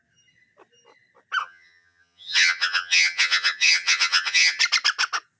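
Grey francolin calling: one short call about one and a half seconds in, then a fast, loud run of repeated high calls, about seven a second, for some three seconds.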